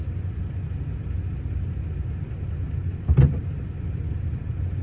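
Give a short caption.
Toyota Tacoma pickup idling while stuck on an icy patch in deep snow in four-low with the rear locker on, with a few light knocks.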